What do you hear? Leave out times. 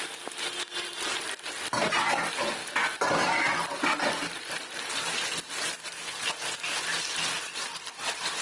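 Potato pieces frying in oil and spice paste in a kadai, sizzling steadily, while a metal spatula scrapes and knocks against the pan as they are stirred.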